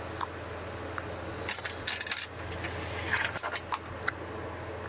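Chopsticks and utensils clicking and clinking against a stainless steel pot and a plastic container while noodles are eaten, in scattered clusters of sharp clinks over a steady low hum.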